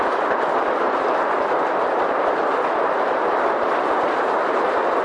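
Heavy hail falling, hailstones hitting a car's bonnet, roof and windscreen: a loud, steady clatter of countless small impacts.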